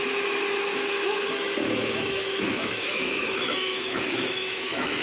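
Electric hand mixer running with its beaters in a bowl of cake batter, a steady motor whine.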